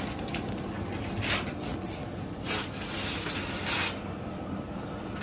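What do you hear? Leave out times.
Newspaper rustling in short bursts as cats shift and are petted on the spread pages, over a low steady room hum.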